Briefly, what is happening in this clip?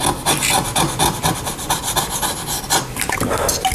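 Flat chisel blade of a hobby knife scraping across thin wooden deck planks in many short, quick strokes, shaving the planked deck smooth in place of sanding.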